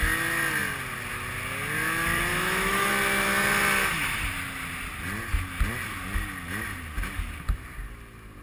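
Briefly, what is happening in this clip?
Yamaha Nytro snowmobile's four-stroke three-cylinder engine revving up and down with the throttle while riding through deep powder.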